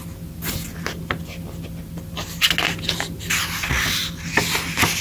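A book page being turned by hand: faint paper rustling and sliding, with a few soft taps and a sharper crinkle about two and a half seconds in.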